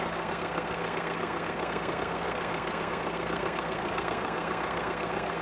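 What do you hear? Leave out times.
Engine powering a circular sawmill running steadily at a constant speed, a continuous even hum with no change in load.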